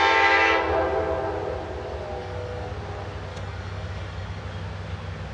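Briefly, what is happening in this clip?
Air horn of an EMD F9A diesel locomotive sounding the grade-crossing signal, long, long, short, long, as the train approaches the crossing. Underneath.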